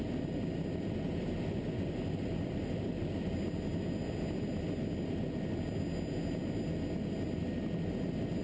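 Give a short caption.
Helicopter in steady cruising flight heard from inside the cockpit: engine and rotor running at an even, loud level, with a faint steady whine over the low rumble.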